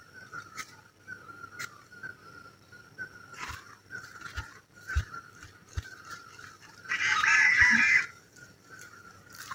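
Mostly near silence with a few faint clicks, then a brief crunchy rustle of about a second, late on, as a cabbage is pulled and snapped from the ground.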